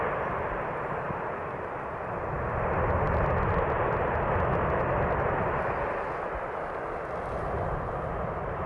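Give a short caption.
Erupting vent of the 2021 Cumbre Vieja volcano on La Palma.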